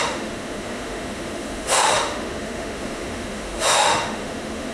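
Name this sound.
breathing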